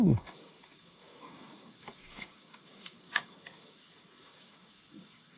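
Steady high-pitched drone of a chorus of insects, unbroken throughout, with a few faint ticks in the middle.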